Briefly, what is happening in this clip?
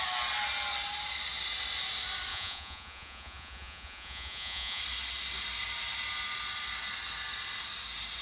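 Senators thumping their desks in approval, a dense continuous rattle of many rapid knocks, heard through a television's speaker.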